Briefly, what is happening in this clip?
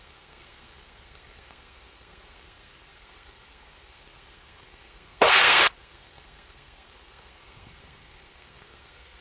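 Steady static hiss of a light aircraft's headset intercom feed.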